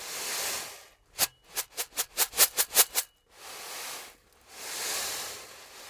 Captured using a Røde NT2000 set to its omni configuration and a Zoom H6 recorder.
Cutting and some denoising in iZotope RX7.
Recorded as part of my "One sound per day 2018"-project.
Would love to hear what you're using it for.